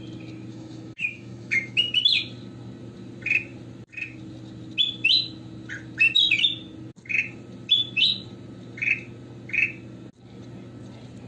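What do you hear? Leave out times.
Ruby-throated bulbul (kutilang emas) singing.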